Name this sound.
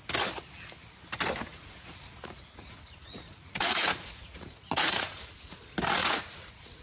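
hoe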